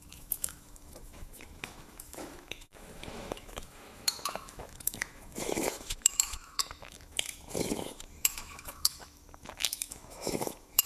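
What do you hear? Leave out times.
Close-miked chewing and mouth sounds of a person eating, with light clinks of a metal spoon against a ceramic bowl.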